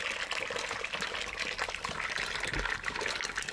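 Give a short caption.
A thick liquid mixture gushing steadily from a basin into a wide pan of hot grape must, splashing as it fills, with small crackles throughout.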